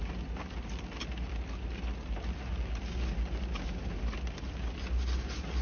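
Low steady rumble of a car idling, heard from inside the cabin, with scattered light clicks and taps over it.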